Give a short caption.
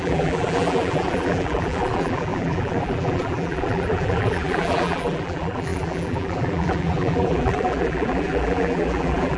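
A car driving along a road: steady engine drone and tyre noise at an even cruising pace, with brief swells and dips in level.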